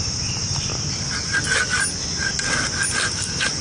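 Steady high chirring of insects, with a handful of light clicks and knocks in the second half as a knife cuts through a catfish.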